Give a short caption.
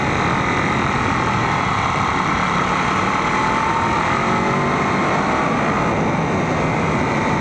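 Sport motorcycle engine at track speed under heavy wind rush on a fairing-mounted camera.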